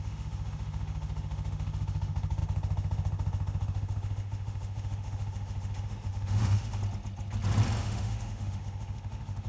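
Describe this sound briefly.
1992 BMW R80GS's air-cooled flat-twin boxer engine idling steadily.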